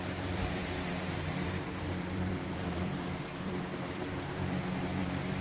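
Steady hum and whir of air-conditioner units and electric fans running in a large hall, with a low drone under an even rushing noise.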